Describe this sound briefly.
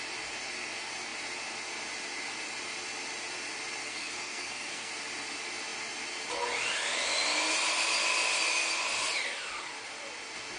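A shop vacuum runs steadily.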